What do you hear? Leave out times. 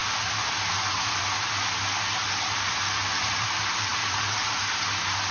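Shower head spraying water into a partly filled bathtub: a steady, even hiss of falling water splashing onto the bath water, with a faint low hum underneath.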